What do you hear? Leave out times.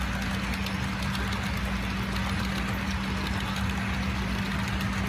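Model coal train's loaded hopper cars rolling along the layout track: a steady rumble and hum with fine, rapid clicking from the wheels on the rails.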